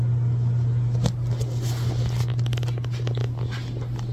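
A steady low hum with one sharp click about a second in, followed by faint scattered clicks and rustling as the camera is handled.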